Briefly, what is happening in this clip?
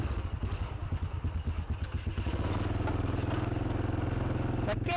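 Modified Honda EX5 underbone motorcycle's small single-cylinder four-stroke engine running loud and close as the bike rides off on a test ride.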